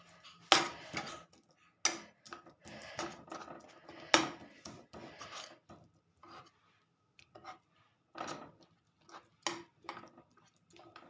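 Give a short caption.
A slotted spatula scraping and knocking on a metal frying pan in irregular strokes, as cooking dates are stirred and mashed into a paste.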